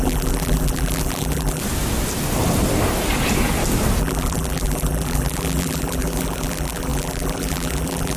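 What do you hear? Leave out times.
Steady rain with repeated rolls of thunder, as in a thunderstorm recording.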